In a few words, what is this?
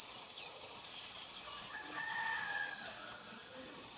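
insects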